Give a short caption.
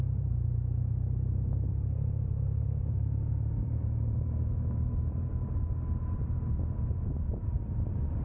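BMW R1200 GS Rallye's boxer twin engine running under way, with road and wind noise.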